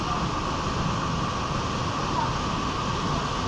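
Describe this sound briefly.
Waterfall pouring into a churning pool, heard close up as a steady, loud rush of water.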